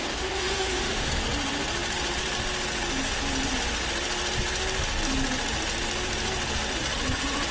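Nolting Pro longarm quilting machine stitching under IntelliQuilter computer control: a steady motor hum whose pitch rises and falls over and over as the head traces curved arcs.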